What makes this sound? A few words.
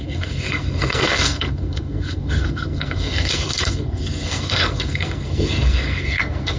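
paper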